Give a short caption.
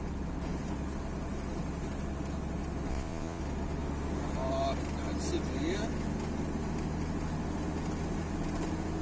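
Engine drone and tyre noise of a moving road vehicle, heard from inside the cab while it drives along an asphalt road.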